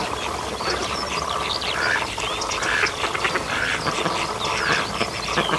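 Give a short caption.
Greylag geese calling.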